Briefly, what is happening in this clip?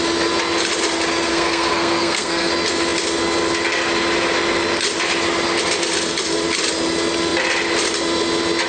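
Belt-driven spice pulverizer of a combined mini rice mill running with a steady hum while hard dried turmeric roots are fed into it, crackling and rattling as they are crushed to powder.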